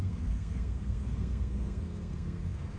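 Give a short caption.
Road noise inside a moving car's cabin.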